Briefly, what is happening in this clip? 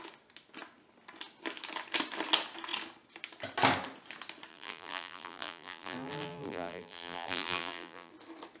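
Thin plastic packaging bag crinkling and rustling in irregular bursts as it is handled and the kit parts and header card are pulled out.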